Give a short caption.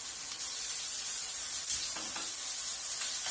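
Chicken sizzling steadily in a frying pan on a gas burner, with a few light knocks from kitchen items being handled.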